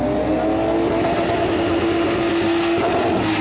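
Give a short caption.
BMW E30 saloon's engine pulling hard in one gear.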